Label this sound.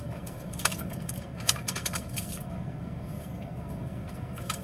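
paper bag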